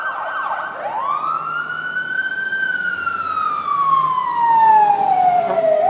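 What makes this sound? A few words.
siren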